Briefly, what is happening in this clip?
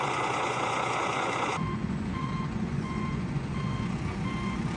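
Vehicle engine sound running steadily.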